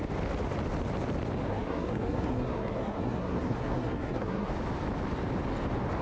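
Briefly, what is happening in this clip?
Wind rushing over the microphone of a downhill skateboarder at racing speed, mixed with the steady roll of urethane wheels on rough asphalt.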